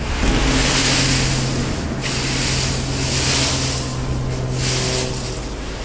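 Fresh green hops rustling as a long-handled rake pushes them across a kiln drying floor to level the bed. The sound comes in long sweeping swells, about three of them.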